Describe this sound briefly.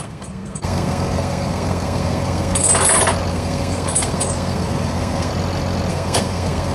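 Heavy steel flail-drum chains clinking and jangling now and then as they are handled, over a steady low machine hum.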